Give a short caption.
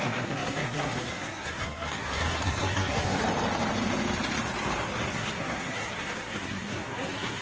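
American Flyer S-gauge model trains running on the layout: a steady whir and rumble from the locomotive motors and wheels on the track, with a low hum, swelling louder a few times as trains pass close by.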